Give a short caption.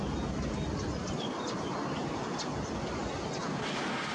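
Airbus A330-300 twin jet engines at takeoff power.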